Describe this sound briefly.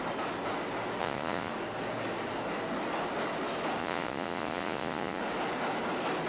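New York City subway train moving past the platform of an underground station, a loud, steady din of wheels and cars on the rails with clicking over the rail joints.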